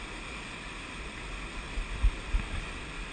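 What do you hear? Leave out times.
A small rocky stream running over stones, a steady rush of water, with low thumps of movement and wind on the microphone.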